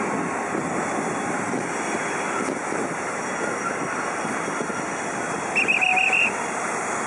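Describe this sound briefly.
Steady jet aircraft noise.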